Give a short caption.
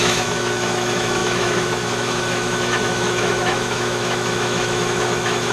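Steady machine hum from something running in the shop, unbroken throughout with a constant pitch.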